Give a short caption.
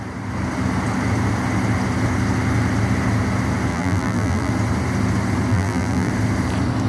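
Road traffic noise.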